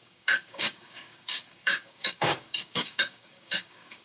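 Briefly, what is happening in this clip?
Kitchen utensils clinking and knocking against dishes on a counter: about a dozen short, sharp clicks at uneven spacing.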